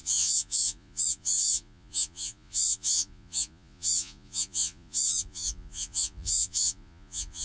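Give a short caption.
Nestling songbirds begging inside a nest box.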